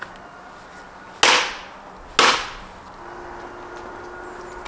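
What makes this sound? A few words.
hatchet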